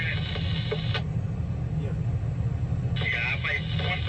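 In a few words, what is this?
two-way radio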